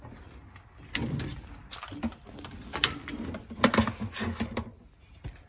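Hoses being handled and set back into a plastic bucket: a series of sharp knocks and rattles, with rustling handling noise between them.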